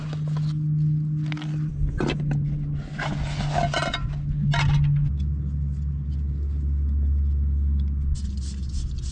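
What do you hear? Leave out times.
Scattered clicks, clinks and rubbing of a backpacking cook kit being handled: a metal cook pot and a small canister stove being screwed onto its gas canister.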